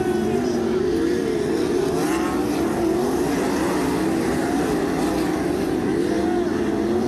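A pack of winged 410 sprint cars running together, their V8 engines overlapping and rising and falling in pitch as they go around the track.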